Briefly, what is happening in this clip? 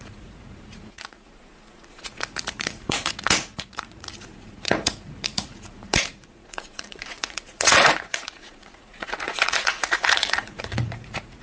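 Kinder Joy plastic egg capsules being handled and opened: bouts of crinkling and tearing as the wrapper and the thin plastic seal are peeled back from the toy compartment. A few sharp clicks of the plastic shell come in between.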